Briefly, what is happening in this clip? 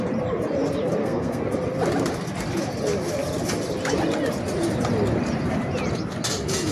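Domestic pigeons cooing over and over in low, wavering notes.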